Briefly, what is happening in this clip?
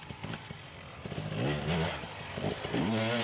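Fuel-injected 300cc two-stroke engine of a KTM 300 XC-W dirt bike being ridden hard off-road, its pitch climbing and falling back again and again as the throttle is worked.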